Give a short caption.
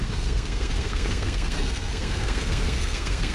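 Wind rumbling on the microphone and tyre noise as the steel Marin Muirwoods bike is ridden fast over a forest trail covered in fallen leaves. The rumble is loud and steady throughout.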